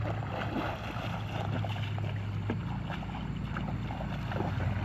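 Water splashing as a person wades fast through shallow river water, with a bigger splash near the end as she plunges in. A steady low hum runs underneath.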